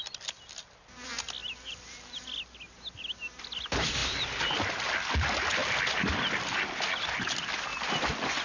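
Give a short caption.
Small birds chirping.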